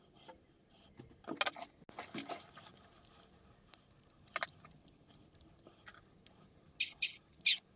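Small 3D-printed plastic case parts being handled and fitted together by hand: scattered rustles and clicks, then three sharp, loud clicks close together near the end.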